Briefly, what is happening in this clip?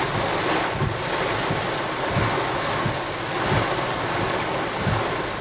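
Storm rain falling hard with wind.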